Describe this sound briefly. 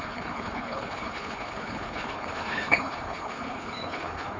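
Freight train being shunted, a long string of wagons rolling with a steady rumble.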